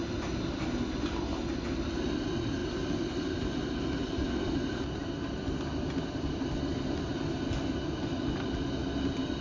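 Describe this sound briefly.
Steady roar of a restaurant wok burner's gas flame under a wok of crab deep-frying in bubbling oil.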